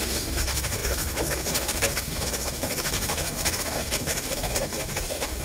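Gravitas Quark aluminium fountain pen with a broad #6 nib scribbling fast on a Rhodia pad: a faint, continuous scratching of quick strokes. The nib writes without skipping, its ink flow keeping up with the speed.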